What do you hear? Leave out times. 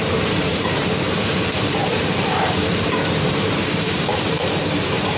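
Jackfruit and onions sizzling as they fry in a metal pot while a metal spoon stirs them.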